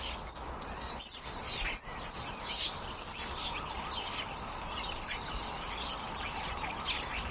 Poznan, Piatkowo distrtict, Chrobrego housing estate - a tree possessed by birds
quite surprised to hear such variety of bird chirps in the middle of the city around cars, apartment buildings and ambulance alarms